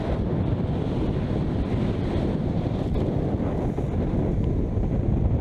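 Gale-force wind buffeting the microphone, loud and steady, over the rush of waves and spray against a small motorboat's hull in rough seas.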